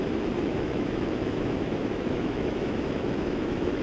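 Steady low hiss of background room noise picked up by an open microphone on a video call.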